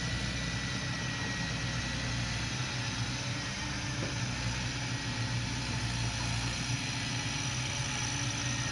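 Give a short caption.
Komatsu D31P bulldozer's diesel engine running steadily as it pushes dirt.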